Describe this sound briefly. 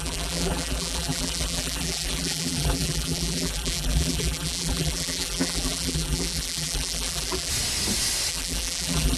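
Steam hissing from a narrow-gauge steam tank locomotive on the next track, over the rumble of a moving carriage's wheels on the rails.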